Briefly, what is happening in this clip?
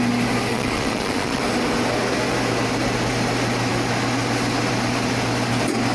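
Haas VF-3 CNC vertical machining centre running a program: a steady mechanical hum.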